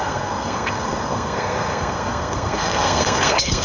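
A golf club strikes a ball off the tee: one sharp crack about three and a half seconds in, over steady background noise.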